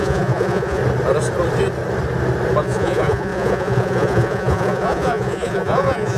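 Car cabin at highway cruising speed, about 120–130 km/h: a steady drone of engine and tyres on a wet road, with a low constant hum.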